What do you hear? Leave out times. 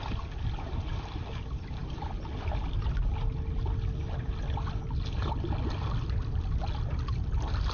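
Sea water splashing and lapping among shore rocks, with irregular splashes from a swimmer's strokes farther out. A steady low rumble of wind on the microphone runs underneath.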